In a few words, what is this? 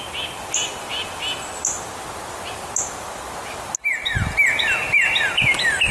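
cardinal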